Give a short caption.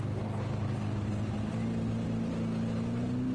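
Lamborghini Aventador's V12 running at low revs as the car creeps along.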